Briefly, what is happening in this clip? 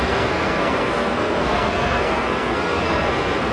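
Arrow Dynamics looping coaster train rolling along its steel track into an enclosed station with a steady rumble.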